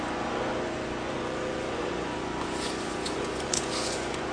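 A distant pressure washer's motor running steadily, a constant droning hum. A few brief high crackles come about three to four seconds in.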